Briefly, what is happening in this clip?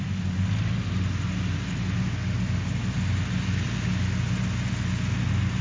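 Engine of a small tracked rice-hauling carrier running steadily as it crawls across a paddy field.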